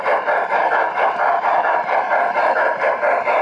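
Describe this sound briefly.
Sound system of an MTH Premier Great Northern S-2 4-8-4 O-gauge model steam locomotive (Protosound 2) chuffing in a steady, rapid rhythm as the train runs. Heard up close from a car coupled right behind the locomotive.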